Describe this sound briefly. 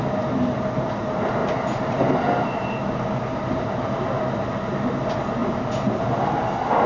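Shonan-Shinjuku Line electric train running at speed, heard from inside the passenger car: steady rolling rumble of wheels on rails with a steady whine.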